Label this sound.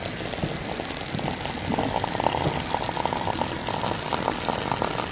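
pouring water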